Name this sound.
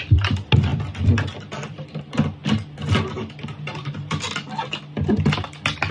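handling objects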